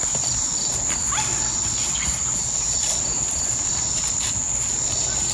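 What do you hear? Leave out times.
A horse walking, its hooves clopping faintly and irregularly.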